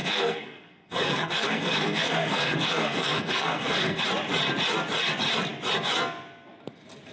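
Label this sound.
hand saw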